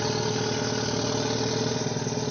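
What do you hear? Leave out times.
Hanomag D540E crawler bulldozer's diesel engine running steadily and loud as the dozer pushes earth with its blade.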